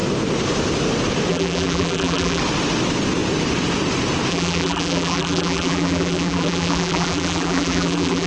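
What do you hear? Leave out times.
Steady, loud rushing noise of an aircraft in flight, engine and airflow noise blended together, with no change in the whole stretch.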